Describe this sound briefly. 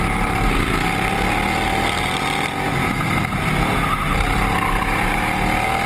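Outlaw-class racing lawn mower engine at race pace.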